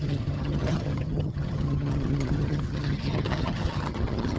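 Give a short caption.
Wind buffeting a helmet camera's microphone at speed, over the clatter of a downhill mountain bike running over a rough rocky trail, with frequent sharp knocks from tyres, chain and suspension hitting rocks.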